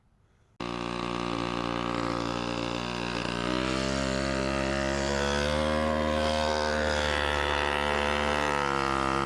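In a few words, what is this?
motorcycle engine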